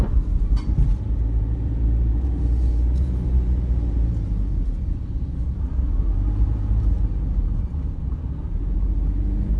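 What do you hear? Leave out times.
Car driving along a mountain forest road: steady low road and engine rumble, the engine note drifting up and down a little with speed, and a few brief sharp ticks.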